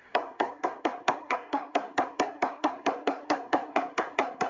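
Needle-nose pliers used as a hammer, tapping quickly and evenly at about six strikes a second, starting about a third of a second in.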